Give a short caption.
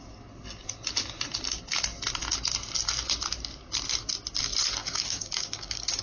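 Plastic wrapping being torn and crinkled by gloved hands as a sealed trading-card box and a card pack are opened, with scattered clicks and scrapes.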